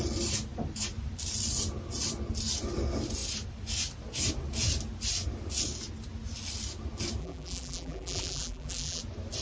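Stainless steel safety razor with a Feather blade scraping through lathered stubble in short, quick strokes, a few each second, faint.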